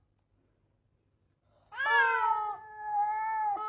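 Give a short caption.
Yellow rubber screaming-chicken toy being squeezed, letting out long, steady-pitched screams.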